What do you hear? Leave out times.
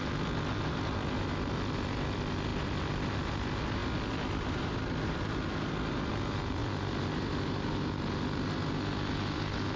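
Single-cylinder flathead racing kart engine running hard under load, heard from onboard the kart, its pitch falling and rising a little through the corners.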